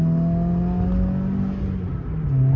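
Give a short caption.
Subaru WRX's turbocharged flat-four engine accelerating hard, heard from inside the cabin.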